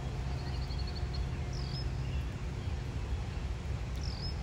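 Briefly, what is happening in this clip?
Marsh ambience in light spring rain: scattered short bird chirps and calls over the faint patter of rain on the water, with a low steady rumble underneath.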